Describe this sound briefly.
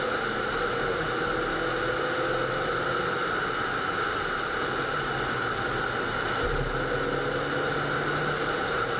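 Nissan Almera GTI rally car's engine running hard, heard from inside the car. Several times the revs climb briefly, over a constant din of road and wind noise.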